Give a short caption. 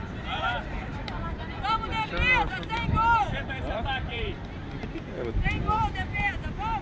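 Players and spectators shouting and calling out.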